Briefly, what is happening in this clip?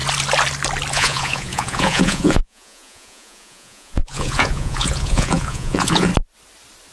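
Hands splashing and sloshing in shallow muddy water, with sharp clicks.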